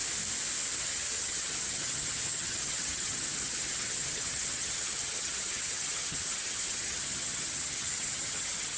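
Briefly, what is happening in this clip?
Steady rain falling in a heavy thunderstorm, with thunder rumbling low throughout.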